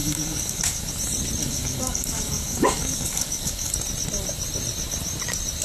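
Crickets chirping steadily at night in a rapid, even pulse, with a few faint sharp crackles from a wood fire.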